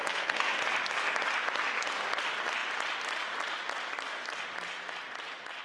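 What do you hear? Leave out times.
Audience applauding, many hands clapping at once.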